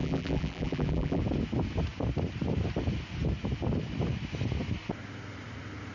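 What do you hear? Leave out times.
Handling noise.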